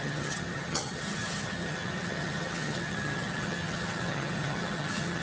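A steady mechanical hum runs throughout, with a few light metallic clicks and knocks as a tubular water-heater heating element is handled and slid into the tank's flange opening.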